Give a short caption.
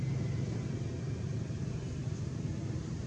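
Steady low background rumble of outdoor noise.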